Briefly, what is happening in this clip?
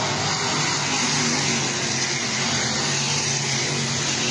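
A pack of dirt late model race cars at racing speed, their V8 engines making a continuous loud drone whose pitch wavers and shifts as cars go by.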